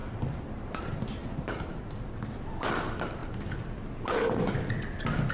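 Badminton rackets striking a shuttlecock back and forth in a fast doubles rally: a string of sharp cracks, roughly one a second, about five in all.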